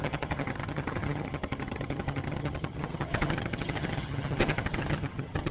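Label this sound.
machine gun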